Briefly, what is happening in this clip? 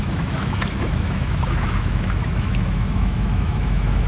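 Wind buffeting the microphone in a steady low rumble, with the wash of sea waves on the shore.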